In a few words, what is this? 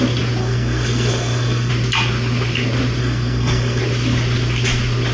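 fork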